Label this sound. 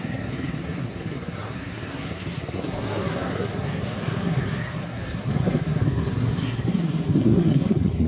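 motorbike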